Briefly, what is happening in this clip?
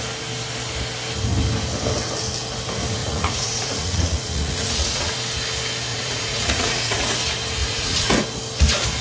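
Canister vacuum cleaner running steadily, its airflow hissing through the hose and wand as it sucks dirt off a bare floor, with a few sharp knocks along the way.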